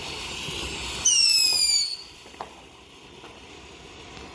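Ground fountain firework hissing as it sprays sparks. About a second in, a loud shrill whistle sounds for just under a second, falling slightly in pitch, then stops suddenly and the hiss carries on quieter with a few faint crackles.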